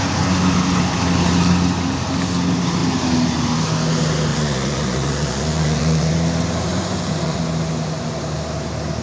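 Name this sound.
combine harvester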